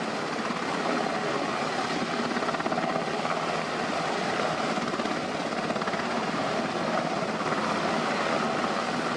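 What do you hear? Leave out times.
NH90 Caiman military transport helicopter hovering low, its rotor and turbine noise loud and steady.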